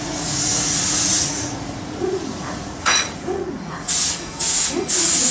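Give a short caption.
Tobu 8000-series commuter train standing at the platform, venting compressed air.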